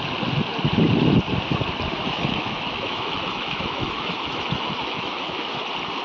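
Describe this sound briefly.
River water rushing over rocks in shallow rapids, a steady even rush.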